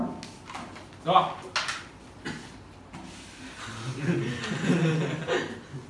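Indistinct voices talking in a room, with a short sharp knock or two in between.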